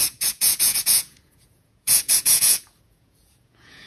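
CA glue activator sprayed onto a pen blank in short spritzes: a quick run of about four squirts, a pause of under a second, then about three more. The spray sets the medium CA glue holding the pen tube in the blank.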